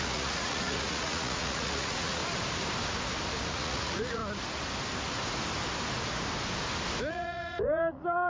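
Loud, steady rushing of whitewater churning in a waterfall's plunge pool. About six and a half seconds in it cuts off abruptly, and a short run of loud held pitched notes follows.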